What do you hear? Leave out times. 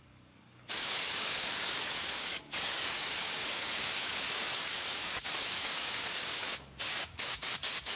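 DG-10 compressed-air blow gun blasting air over a motorcycle's oil filler cap and dipstick to clean the oil off.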